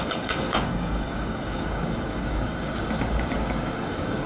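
A few light clicks, then about half a second in another click as the homemade static grass applicator is switched on. Its high-voltage circuit, taken from an electric fly swatter, gives a steady high-pitched whine that dips slightly in pitch at first and then holds.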